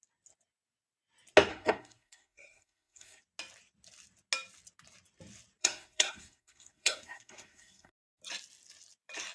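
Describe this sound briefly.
A spoon clinking and scraping against a ceramic bowl while mixing dough.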